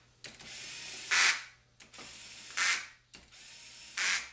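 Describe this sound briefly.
Cordless drill-driver running down the five bolts of a 4L60-E transmission pump one after another.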